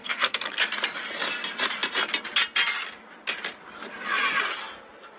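Loaves being scraped off the inside wall of a clay tandoor with a long-handled metal scraper: a dense run of scrapes, clicks and knocks, then longer rasping scrapes near the end.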